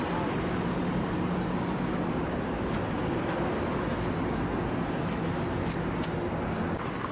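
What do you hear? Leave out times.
Steady street traffic noise.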